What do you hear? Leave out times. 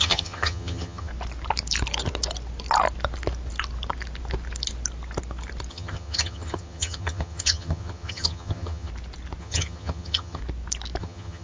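Close-miked chewing and biting of a dessert.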